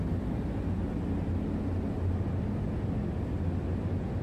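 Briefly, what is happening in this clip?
Steady drone of running machinery in a ship's engine room: a constant low hum with a haze of mechanical noise above it and no breaks or changes.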